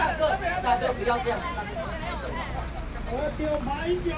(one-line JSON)
{"title": "Chiang Kai-Shek Memorial Hall, Taipei City - Labor protests", "date": "2013-10-10 14:37:00", "description": "Shouting slogans, Labor protests, Lost shoe incident, Binaural recordings, Sony PCM D50 + Soundman OKM II", "latitude": "25.04", "longitude": "121.52", "altitude": "8", "timezone": "Asia/Taipei"}